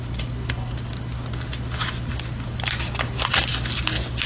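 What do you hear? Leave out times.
Origami paper being folded and creased by hand: irregular crisp crinkles, rustles and small clicks as the sheet is flattened and squash-folded.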